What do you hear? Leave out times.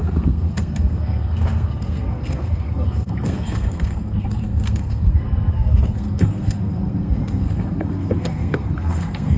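Water sloshing around plastic kayaks over a steady low rumble, with scattered small knocks and clicks and faint, indistinct voices.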